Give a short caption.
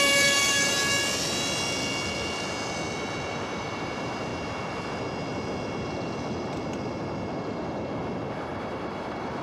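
Electric RC airplane's brushless motor and propeller throttling up for takeoff.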